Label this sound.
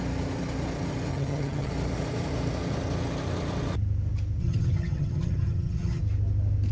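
helicopter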